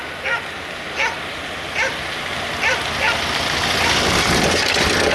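A dog barking, one short bark roughly every three-quarters of a second. A road vehicle passes close by, rising to its loudest about four and a half seconds in and drowning out the barks.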